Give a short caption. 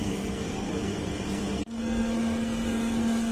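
Steady electric machine hum of commercial bakery equipment.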